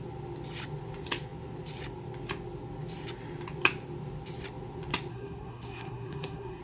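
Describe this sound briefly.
Magic: The Gathering cards being flicked through one by one in the hand.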